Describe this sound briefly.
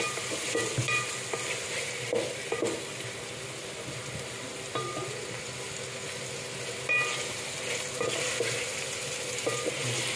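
Chopped tomatoes and green chillies sizzling as they hit hot ghee and fried onions in a metal pot.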